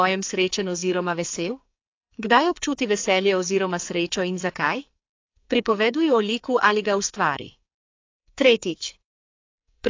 Speech > Solo speech
5. VESELJE - Ustvarjalno izražanje
women, speech, questions, emotions, cards, happiness. The sounds were created using the WooTechy VoxDo app, where we converted the text with questions into an audio recording.
questions, happiness, women, emotions, cards, speech